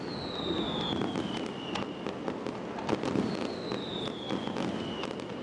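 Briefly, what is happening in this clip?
Fireworks display: a steady stream of bangs and crackles from bursting shells.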